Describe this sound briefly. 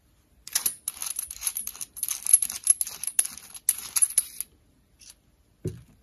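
Handling noises from a soldering iron being taken apart.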